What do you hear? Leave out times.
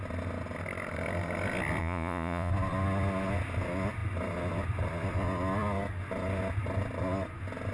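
Dirt bike engine running under the rider, revving up and down as the throttle is worked, heard close from a helmet-mounted camera.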